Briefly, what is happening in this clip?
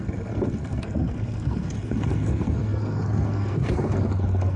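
Loose split firewood clattering and rumbling as a load of pieces slides along a pickup bed on a crank-pulled unloader mat and tumbles off the tailgate, with irregular knocks of wood on wood throughout.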